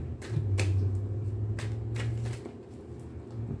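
Tarot cards being shuffled and handled, with about half a dozen short, sharp card flicks and snaps spread through the few seconds, over a faint steady low hum.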